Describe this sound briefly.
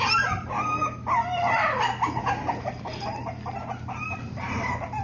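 Boston Terrier puppy whining and squeaking in a run of short, high cries that rise and fall in pitch.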